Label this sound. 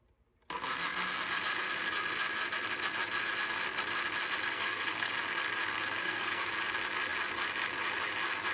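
blender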